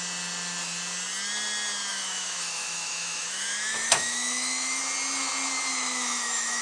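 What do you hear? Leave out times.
Handheld rotary tool with a polishing wheel running against the steel comb blade of an old manual hair clipper.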